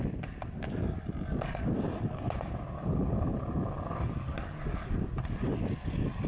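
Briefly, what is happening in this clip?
Rally car's engine running hard on a gravel stage.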